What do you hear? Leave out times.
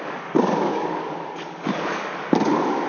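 A tennis rally.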